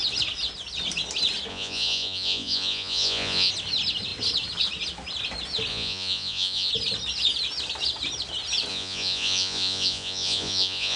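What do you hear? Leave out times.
A brood of day-old Black Australorp chicks peeping without pause: many rapid high chirps overlapping, each sliding down in pitch.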